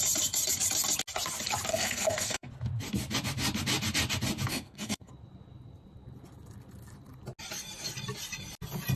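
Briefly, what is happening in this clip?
Wire whisk beating eggs in a stainless steel bowl.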